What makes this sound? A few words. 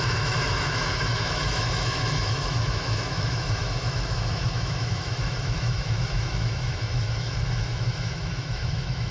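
jet engine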